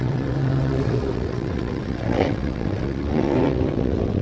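Car engines idling with a steady low hum, a little louder in the first second.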